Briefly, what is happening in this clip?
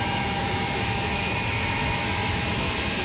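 Ilyushin Il-76 four-engine jet transport taxiing, its turbofan engines running with a steady roar and a whine.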